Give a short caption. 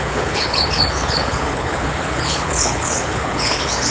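Songbirds calling.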